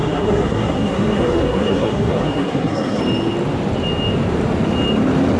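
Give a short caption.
Busy city street traffic: buses, trucks, cars and scooters running past in a steady wash of road noise.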